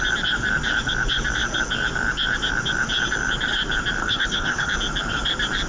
Thungabadra River, Hampi
India, Karnataka, Hampi, frogs